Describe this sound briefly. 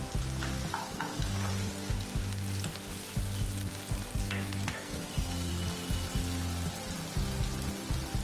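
Diced onion and green capsicum sizzling in hot oil in a non-stick kadhai, stirred with a silicone spatula that scrapes and clicks against the pan now and then.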